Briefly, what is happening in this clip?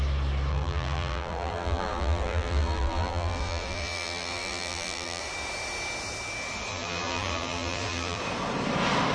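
Jet airliner engines running on the runway, a steady jet roar with a high turbine whine. It changes abruptly several times where the footage cuts between aircraft.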